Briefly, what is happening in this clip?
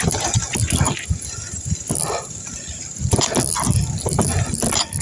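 Mountain bike rattling and knocking over a rough off-road trail: irregular clicks and knocks over a low rumble.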